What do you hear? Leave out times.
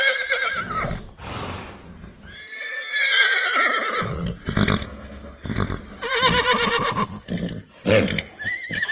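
Horses whinnying: three long neighs, each starting high and falling in pitch with a quaver, with shorter breathy sounds between them.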